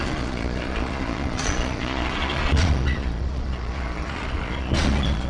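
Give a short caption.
Freight wagons carrying semi-trailers rolling slowly over dockside track: a steady low rumble of steel wheels, short high-pitched wheel squeals on the curving rails, and a few sharp clicks over rail joints and points.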